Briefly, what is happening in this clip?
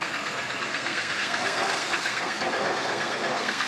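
Pressure washer spraying water onto an air-conditioner condenser coil.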